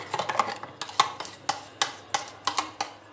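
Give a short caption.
A spoon stirring thin raw-mango pulp and water in a stainless-steel mixer jar, clinking against the metal sides again and again in a quick, uneven rhythm.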